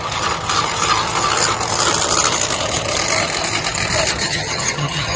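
Electric motor and geared drivetrain of an RC rock crawler running steadily as it climbs over logs.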